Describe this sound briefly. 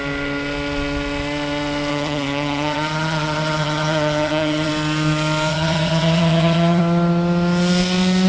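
Radio-controlled nitro boat's small two-stroke glow engine running at high revs, a steady high-pitched buzz.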